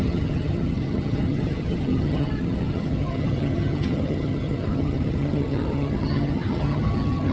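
Container freight train's wagons rolling away over the rails, a steady low rumble of wheels on track.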